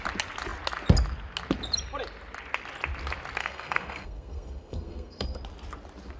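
Table tennis rally: the plastic ball clicking in quick succession off rackets and table, with one heavy thud about a second in. The clicking pauses briefly past the middle, then a new rally starts near the end.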